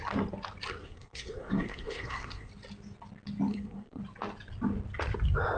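Footsteps crunching and rustling through dry cut grass and twigs, as short uneven crackles.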